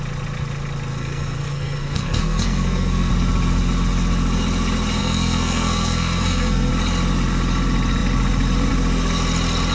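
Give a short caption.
Kubota B2601 compact tractor's three-cylinder diesel engine idling.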